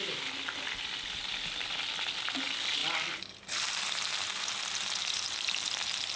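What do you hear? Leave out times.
Hot oil sizzling in a metal wok.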